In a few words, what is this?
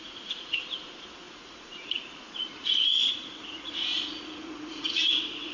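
birds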